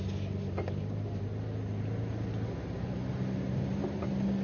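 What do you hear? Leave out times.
Suzuki Katana (Jimny) long-wheelbase 4x4's four-cylinder engine pulling hard up a steep dirt climb, heard from inside the cabin.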